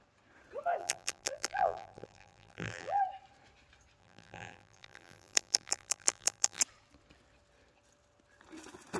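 A young dog whining in short cries that rise and fall in pitch, followed a few seconds later by a quick run of about eight sharp clicks.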